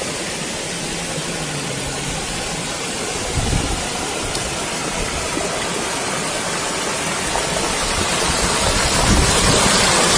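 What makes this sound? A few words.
running water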